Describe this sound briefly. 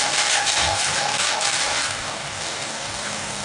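Snails stir-frying in a pan over a gas wok burner.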